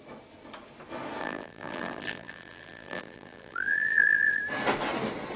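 Handheld cartridge gas torch being lit: a few clicks, a brief high whistle, then the torch catches about four and a half seconds in with a loud, steady rushing hiss of gas and flame.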